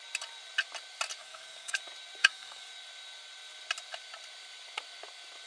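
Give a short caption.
Scattered light clicks and knocks of scrap wood pieces being picked up and handled, at irregular times, over a faint steady hiss with a thin high whine.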